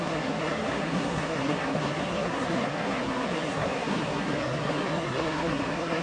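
Steady background noise, an even hiss-like rush with a faint low hum underneath, holding level throughout with no distinct events.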